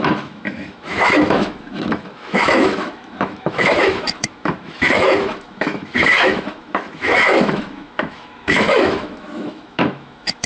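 Small restored Urco hand plane shaving a wooden strip in repeated strokes, each a rasping hiss, about one every second or so, with a couple of sharp clicks near the end. The blade is taking off curled shavings, a sign it is cutting well.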